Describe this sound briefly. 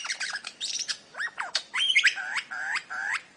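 Bird-of-paradise calling: a rapid, almost unbroken series of loud, harsh calls, many of them short notes sliding downward in pitch, with brief pauses between runs.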